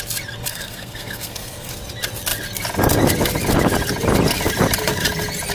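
Clear plastic packaging wrap crinkling and crackling as it is pulled and torn off a vertical blinds package, loudest for a couple of seconds past the middle.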